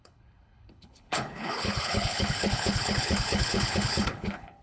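Cub Cadet XT1 lawn tractor engine being cranked by its electric starter for about three seconds, starting suddenly about a second in, with an even chugging beat of about six a second under a rising whine, then stopping without the engine catching. It cranks without firing, the sign of the fault the owner traces to loose wires feeding the carburetor's anti-backfire fuel solenoid.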